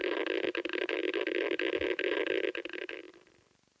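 Geiger counter crackling with a dense, rapid run of clicks as its probe is held to a chunk of uranium ore, a count rate that signals strongly radioactive ore. It fades out about three seconds in.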